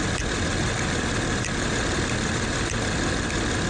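Honda J-series V6 idling steadily, with a sharp click about every second and a quarter, each followed by a fainter click: a bench-tested EGR valve snapping open and shut as 12 V from the battery is touched on and off its connector.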